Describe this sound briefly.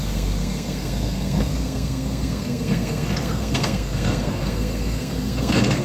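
Diesel engines of Volvo excavators running under hydraulic load.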